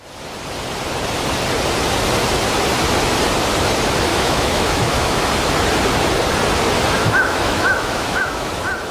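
Steady outdoor wind noise that comes in abruptly after a brief silence and eases a little toward the end. Near the end a bird gives five short chirps, about two a second.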